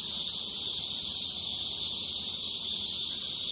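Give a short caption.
A chorus of cicadas calling at full throttle: a loud, steady, high-pitched drone that holds without a break.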